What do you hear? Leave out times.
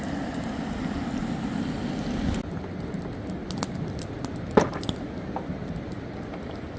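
Camp cookware and utensils being handled, giving scattered sharp clinks and knocks, some in quick pairs.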